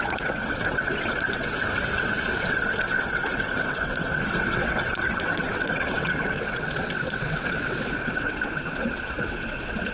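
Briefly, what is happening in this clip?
Underwater sound heard through a dive camera's housing.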